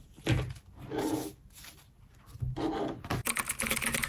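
A few soft rubbing, handling sounds of a hardback book being closed and slid on a desk, then near the end a quick run of laptop keyboard typing, about a dozen rapid keystrokes.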